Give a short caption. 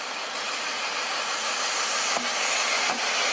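Class 43 HST power car's diesel engine as the High Speed Train comes past the platform. It grows louder to a peak as the power car goes by.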